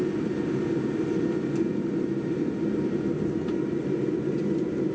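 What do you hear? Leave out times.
Steady low hum of a Boeing 787-9 taxiing, heard inside the passenger cabin: engine and airflow noise at taxi power, with no change in pitch or level.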